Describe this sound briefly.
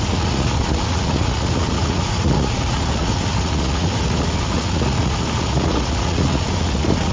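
Motorcycle engine running steadily at cruising speed, under heavy wind rush on the onboard microphone.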